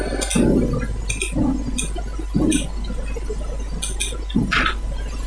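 Computer mouse clicking several times at irregular intervals, over a steady low background hum.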